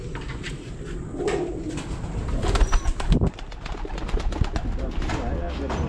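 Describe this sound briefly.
Domestic pigeons cooing in a loft, with repeated low wavering calls.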